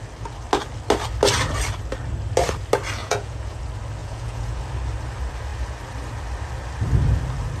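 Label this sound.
wok stirring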